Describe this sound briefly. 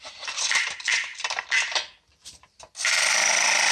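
Paya clockwork tin toy motorcycle: its spring motor is wound in a series of short ratcheting bursts.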